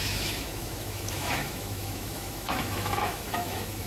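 Raw donut dough rings deep-frying in hot oil in a pan, a steady sizzle. A few sharper crackles come through around the middle and again about three seconds in.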